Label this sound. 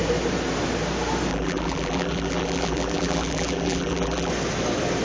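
train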